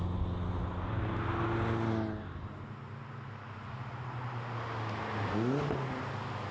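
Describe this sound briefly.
Lotus Elise sports car's four-cylinder engine, pulled hard through the gears. Its pitch climbs again and again and drops at each gearchange or lift, swelling loud as the car drives past and fading as it goes away.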